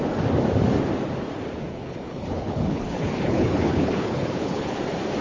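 Ocean surf: a steady rush of waves that swells twice and cuts off abruptly at the end.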